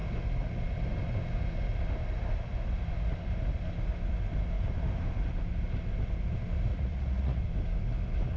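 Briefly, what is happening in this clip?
Motorcycle engine running at a steady, even speed while riding, under constant wind rush on the microphone.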